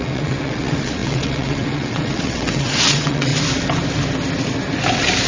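Paper rustling as banknotes and an envelope are handled, in short bursts about two and a half seconds in and again near the end, over a steady low hum.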